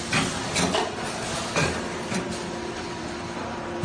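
Rotary plastic-cup sealing machine running: a few sharp mechanical clacks and knocks from its working cycle, the loudest about a second in, over a steady machine hum.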